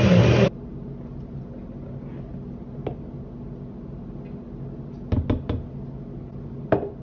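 NutriBullet blender running on a smoothie for about a second, then cutting off suddenly. A few sharp knocks and clinks follow as a cup and a jar are handled on a countertop.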